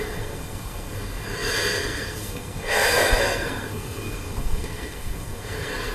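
A person breathing audibly through several breaths, with a heavier, louder breath about two and a half seconds in.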